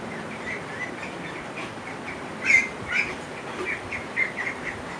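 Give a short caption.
Small birds chirping.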